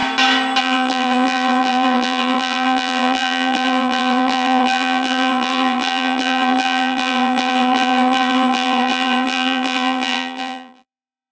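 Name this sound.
bell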